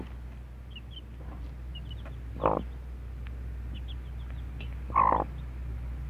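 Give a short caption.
A brood of chicks peeping with many quick, high, soft chirps.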